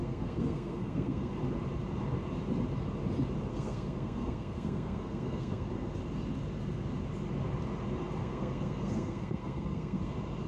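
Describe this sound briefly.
KA Maharani passenger train running along the rails, a steady rumble with a few faint clicks.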